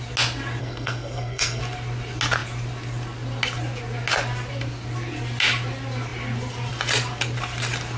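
Sharp plastic clicks and taps, about eight at irregular intervals, from a new mascara tube being handled and worked open with some difficulty. A low steady hum runs underneath.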